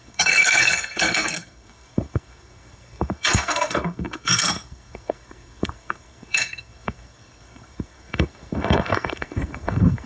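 Hard clinks and clatters of ice and plastic containers being moved about in a freezer, in several short bursts with scattered knocks between.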